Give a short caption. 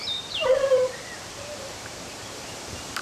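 Rhodesian Ridgeback puppies squeaking and yelping as they play-fight.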